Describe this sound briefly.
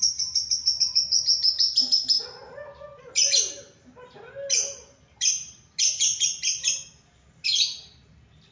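Caged lovebird giving a long ngekek trill.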